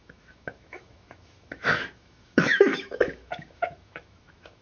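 A person's voice making two short, breathy, cough-like bursts about one and a half and two and a half seconds in, with a few faint clicks between.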